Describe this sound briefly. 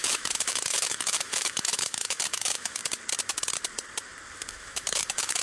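Ballroom Balls F1 ground fountain firework: the lit fuse hisses.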